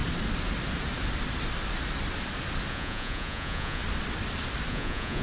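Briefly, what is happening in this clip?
Steady rain falling during a thunderstorm.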